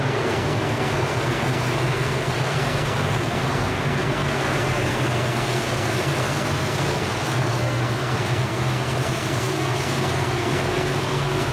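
Dirt-track race cars running at speed around the oval, making a steady, loud engine drone.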